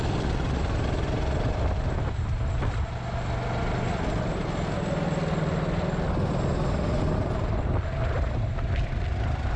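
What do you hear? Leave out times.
Kart engine running hard through a lap.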